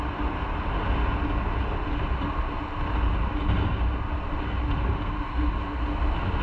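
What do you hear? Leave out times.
Motorcycle being ridden at a steady pace: a continuous drone of engine and road noise that holds steady throughout.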